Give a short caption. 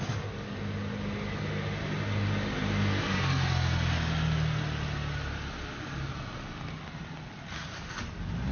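A car passing on a wet street.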